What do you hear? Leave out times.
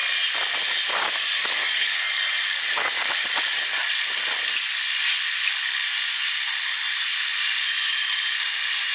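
Benchtop belt sander (linisher) running with a birch wooden cup pressed against the belt, a loud steady hiss of sanding.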